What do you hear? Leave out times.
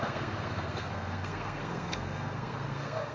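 A motor vehicle engine running steadily close by, a low even hum.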